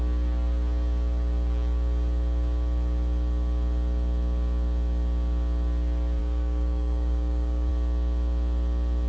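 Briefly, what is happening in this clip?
Steady electrical mains hum on the audio feed: a low, unchanging drone with a ladder of higher buzzing overtones and a faint hiss, and no other sound.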